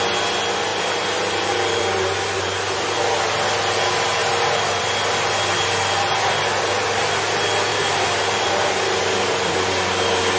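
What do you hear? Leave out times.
Upright vacuum cleaner running steadily as it is pushed over a runner rug, a constant motor whir with a faint high whine.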